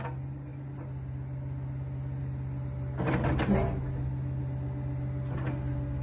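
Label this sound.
engine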